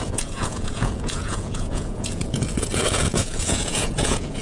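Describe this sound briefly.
Biting and chewing a thin slab of refrozen shaved ice, close to the microphone: a continuous run of crunches with a few louder bites.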